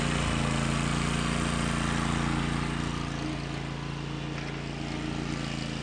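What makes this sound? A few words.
lawn mower engine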